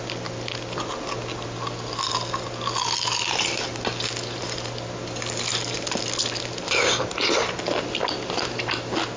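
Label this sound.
chewing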